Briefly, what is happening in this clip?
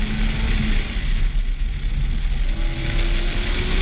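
Mazda MX-5 (ND) 2.0-litre four-cylinder engine heard from the open cockpit during an autocross run: the engine revs up and eases off again and again as the car accelerates and slows between cones. A steady rushing of wind and road noise runs under it and swells for long stretches.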